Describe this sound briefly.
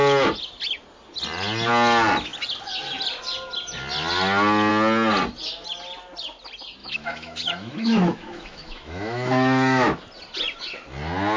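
Cattle mooing again and again.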